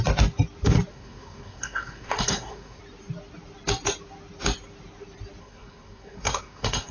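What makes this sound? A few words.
keyboard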